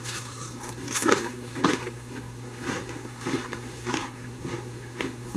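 A person chewing Good Crisp Company aged white cheddar potato crisps: a run of quiet, irregular crunches, roughly one every half second to second.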